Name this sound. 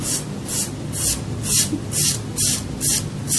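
safety razor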